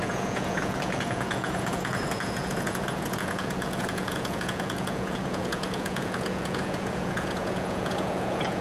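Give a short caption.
Steady city din on a busy pedestrian walkway.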